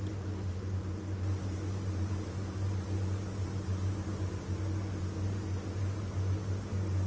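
Automotive paint booth running during spraying: a steady low hum from the booth's ventilation fans under an even rush of air, with the hiss of the spray gun as a car body is painted.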